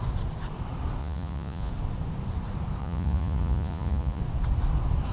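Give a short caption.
Fingers rubbing and scratching wet mud off a freshly dug Civil War Williams cleaner bullet.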